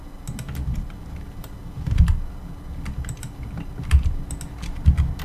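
Computer keyboard keys and mouse buttons clicking in irregular taps as modelling shortcuts are pressed, with a few duller knocks in between.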